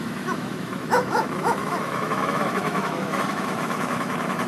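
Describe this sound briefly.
Racing snowmobile engines revving at a distant drag-race start line, slowly growing louder.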